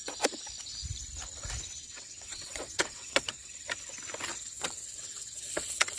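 A cardboard product box being handled and opened by hand: scattered sharp clicks and taps of the lid and packaging, a couple of dull thumps about one and a half seconds in, and a short rustle near the end as the lid comes free.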